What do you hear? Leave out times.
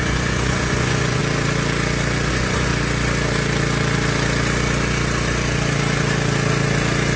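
An engine idling steadily, an even hum that holds its pitch.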